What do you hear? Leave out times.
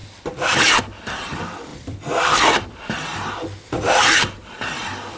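Hand plane (No. 4 smoothing plane) shaving the edge of a pine board, working with the grain, in a run of strokes.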